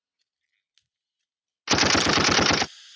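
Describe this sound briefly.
Packaging being ripped open by hand.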